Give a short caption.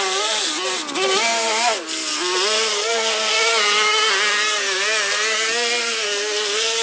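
Cordless pole hedge trimmer running and cutting along the top of a hedge: a steady electric buzz with blade chatter, its pitch wavering.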